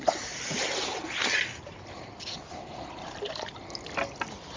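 Water splashing as a hooked carp is drawn into a landing net, loudest from about half a second to one and a half seconds in. Quieter water noise and a few sharp clicks follow near the end.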